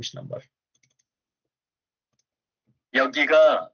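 Speech only: a man's voice for under a second, then about two seconds of dead silence, then another, higher-pitched voice.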